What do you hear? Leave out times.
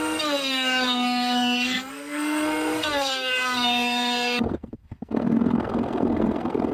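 An electric hand planer shaves a wooden handle.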